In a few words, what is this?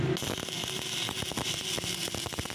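welding arc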